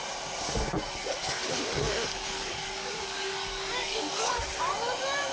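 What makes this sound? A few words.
motor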